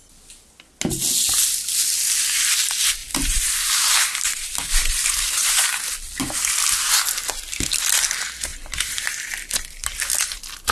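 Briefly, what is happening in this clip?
Clear slime being handled and mixed with gold glitter, gold beads and gold-leaf flakes in a glass baking dish: dense crinkling and crackling with many small clicks and squelches.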